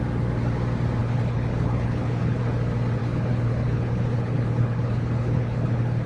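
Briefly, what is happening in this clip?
Cessna 182's piston engine and propeller droning steadily in cruise flight, heard from inside the cabin.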